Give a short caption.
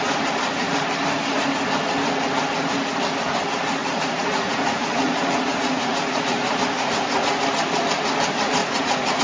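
Helical tomotherapy unit running during beam delivery.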